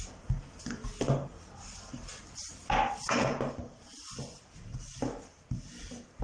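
Long thin wooden rolling pin (oklava) rolling out yeast dough on a countertop: soft rolling with scattered light knocks of the wood on the worktop, two sharper knocks about three seconds in.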